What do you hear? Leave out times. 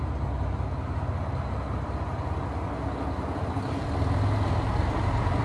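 JR Shikoku KiHa 185-series diesel railcar pulling out of a station.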